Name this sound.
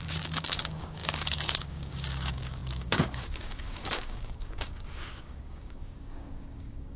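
crumpling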